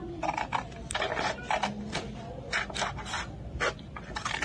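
Scissors cutting through a sheet of paper: a string of faint, short, irregular snips.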